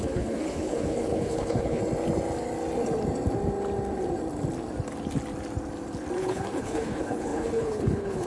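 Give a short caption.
Electric motor and gear whine of a Traxxas TRX-4 RC crawler driving over rock, holding a steady pitch for most of the time.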